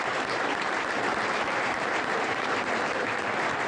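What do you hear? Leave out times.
Audience applauding steadily in a hall, many hands clapping at once, with no let-up.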